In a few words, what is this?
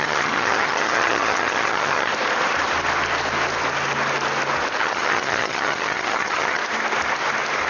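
applause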